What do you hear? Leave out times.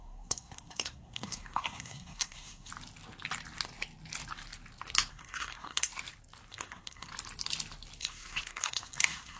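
Hands kneading and squeezing a big batch of mixed slime in a glass bowl: sticky, wet clicks and crackles.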